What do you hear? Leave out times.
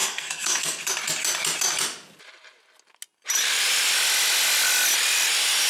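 A few clicks and a quick rattling clatter.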